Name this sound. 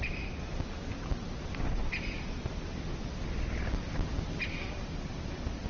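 woodpecker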